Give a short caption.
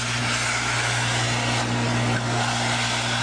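American Vacuum Company industrial vacuum running steadily, a low motor hum under a strong rush of air through the hose, as a flat nozzle is worked over a surface to pick up Portland cement dust. The airflow dips briefly a few times as the nozzle moves.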